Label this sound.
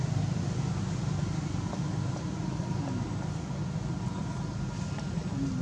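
vehicle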